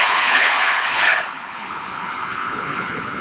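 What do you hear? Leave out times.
CC 72100-class diesel locomotive (CC 72189) hauling Intercités coaches passes at speed.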